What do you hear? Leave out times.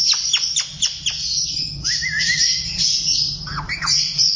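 Alexandrine parakeets chattering.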